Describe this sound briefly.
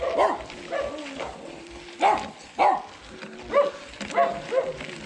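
Dogs barking, a string of short barks that rise and fall in pitch.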